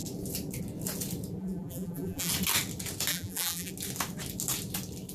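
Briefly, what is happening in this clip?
Unpacking and handling noises: packing material crinkling and rustling, with irregular clicks and knocks of plastic vacuum parts being moved.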